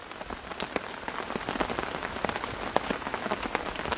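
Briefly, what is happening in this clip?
Steady rain with many small drops pattering and dripping off the edge of a shelter's fabric.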